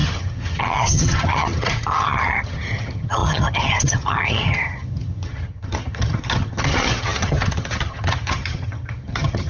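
A voice in the first half, then backing paper being peeled off a sheet of peel-and-stick door wallpaper: an irregular run of small dry crackles and rustles.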